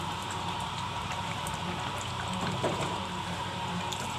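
Water poured in a steady stream into an aluminium pressure cooker pot of thick mutton curry.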